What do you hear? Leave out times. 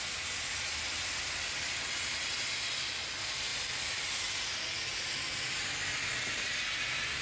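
Steam blowing from an open valve on a small non-IBR steam boiler's outlet line: a loud, steady hiss, with a steady low hum underneath.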